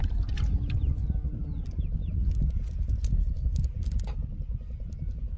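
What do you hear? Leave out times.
A fine nylon fishing net being picked through by hand: rustling with many scattered sharp taps and clicks, over a low rumble of handling.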